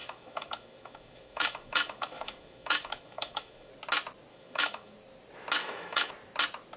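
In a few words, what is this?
laser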